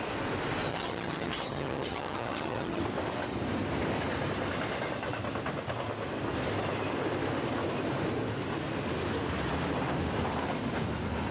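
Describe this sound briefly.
Double-stack intermodal well cars of a freight train rolling past at speed: a loud, steady rumble of steel wheels on rail, with many short, sharp clicks and clanks.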